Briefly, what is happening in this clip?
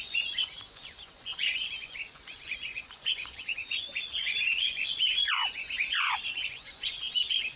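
Nestling birds in the nest begging with dense, rapid high-pitched chirps throughout.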